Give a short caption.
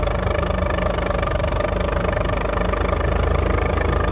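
Volvo BM 350 Boxer tractor's engine running steadily under load, pulling a three-furrow plough through the soil.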